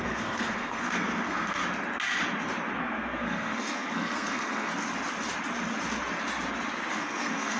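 Silver foil gift wrap being slit with a box cutter and pulled open by hand, crinkling, with one short louder rustle about one and a half seconds in, over a steady hiss.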